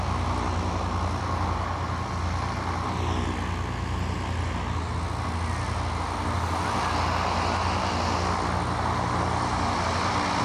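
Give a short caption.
Zeppelin NT's piston engines and propellers running with a steady drone as the airship hovers low for landing.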